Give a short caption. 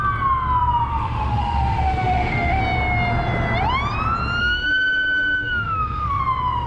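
Emergency vehicle siren wailing: each cycle swings up fast to a high pitch, holds a moment.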